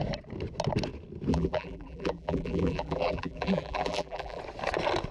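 Irregular knocks, clicks and rattles of gear being handled against a plastic kayak hull.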